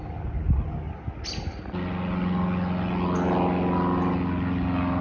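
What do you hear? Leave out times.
Propeller aircraft passing overhead, its engine a steady drone of several tones that shift slightly in pitch.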